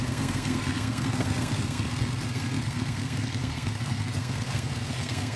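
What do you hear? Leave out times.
Motorcycle engines on the move, with wind and road noise.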